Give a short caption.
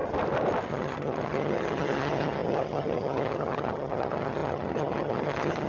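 Wind buffeting the microphone over the steady noise of city traffic, rising and falling in gusts.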